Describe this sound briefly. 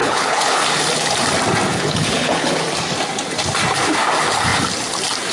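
Water splashing and swishing in irregular bursts as an African elephant pulls grasses and lilies from the river and swishes them through the water while feeding.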